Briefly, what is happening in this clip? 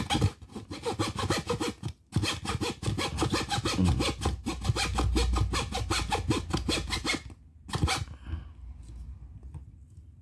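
Hand-held U-frame fretsaw cutting into the edge of an MDF board with quick back-and-forth rasping strokes.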